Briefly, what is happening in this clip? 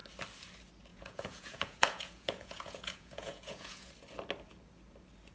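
A metal utensil scraping and clicking against a plastic mixing bowl as it stirs a stiff flour-and-Greek-yogurt dough.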